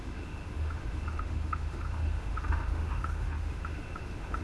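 Low wind rumble buffeting the microphone on an open boat deck, with light irregular clicks about twice a second.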